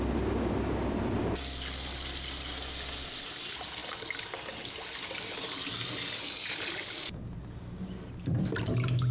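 Water from a hand-held shower hose running and spraying over a wet cat's fur in a bathing tub. The spray stops abruptly about six and a half seconds in, and a few short knocks and splashes follow near the end.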